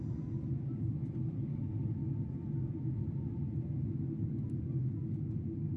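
Jet airliner cabin noise in flight, heard from a window seat: a steady low rumble of engines and airflow.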